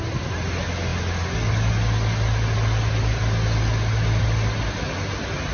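A vehicle engine running steadily with a low hum, which grows louder about one and a half seconds in and eases off near the end.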